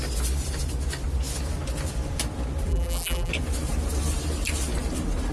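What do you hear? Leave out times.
Soft rustling of a paper tissue being unfolded and wiped across the mouth.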